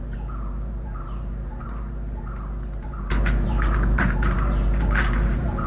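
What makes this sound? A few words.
bird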